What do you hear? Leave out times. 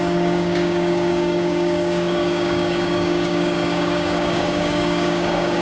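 Hydraulic power unit of a horizontal cardboard baler running under load with a loud, steady hum as the ram pushes a finished bale out of the chamber.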